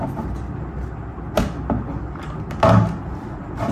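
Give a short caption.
Plastic Paw Patrol toy playset parts being handled and pressed together on a tabletop.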